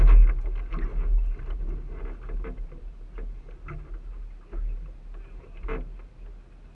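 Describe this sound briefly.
Wind rumbling on the microphone aboard a small racing sailing dinghy, with scattered knocks and rattles from the boat's fittings and lines as the crew trims the sheets.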